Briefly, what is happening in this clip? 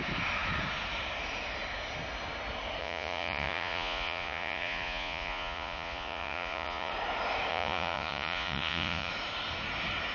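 Boeing 737 jet airliner's twin engines at takeoff thrust as it rolls down the runway and climbs away: a continuous jet roar with a deep rumble and a faint steady whine in it.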